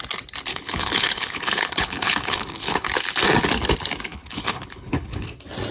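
Foil wrapper of a 2021 Topps Pro Debut baseball card pack being torn open and crinkled by hand, loudest in the middle and fading to quieter rustling near the end.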